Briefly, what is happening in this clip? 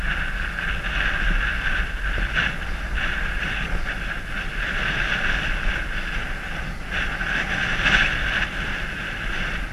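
Wind buffeting the microphone of a camera riding on a moving bicycle: a gusty low rumble.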